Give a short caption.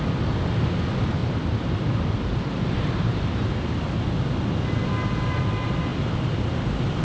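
Airliner jet engines heard as a steady low rumble with a hiss over it.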